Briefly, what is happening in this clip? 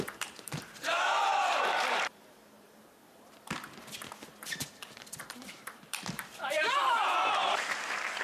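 Table tennis rallies: the ball clicks sharply off the bats and the table in quick runs of strokes. Four short bursts of shouting and cheering fall between points.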